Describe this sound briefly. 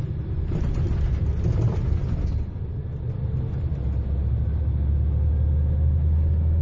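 Scania L94IB bus with its DC9 five-cylinder diesel engine and ZF Ecomat 5HP600 automatic gearbox, heard from inside the cabin while driving and pulling away, with a low engine rumble and a whine from the gearbox.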